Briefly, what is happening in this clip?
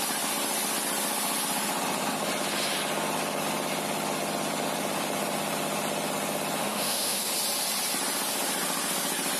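A homemade circular-saw bench, powered by a single-cylinder dompeng diesel engine, runs steadily while ripping a thick timber beam into planks.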